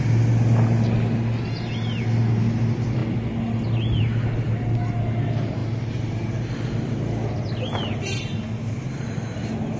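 Distant airliner's engines droning low and steady, easing off slightly, while a bird repeats a short rising-and-falling chirp every two seconds or so.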